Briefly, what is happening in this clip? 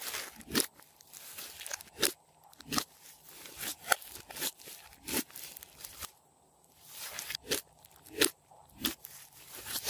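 Thick grey slime being kneaded, squeezed and stretched by hand, giving off irregular sharp clicks, pops and short squelches.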